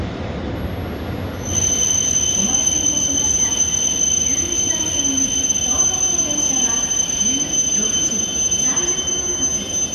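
E7 series Shinkansen braking to a stop at the platform: a low rumble, then about two seconds in a steady, high-pitched brake squeal of several pure tones sets in and holds, easing near the end.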